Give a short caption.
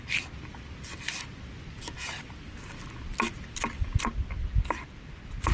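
Chef's knife chopping peppers on a wooden cutting board: irregular crisp knocks as the blade cuts through the pepper and strikes the board.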